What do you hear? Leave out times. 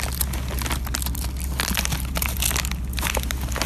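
A capuchin monkey tearing at and crinkling a foil-lined plastic snack bag in irregular bursts.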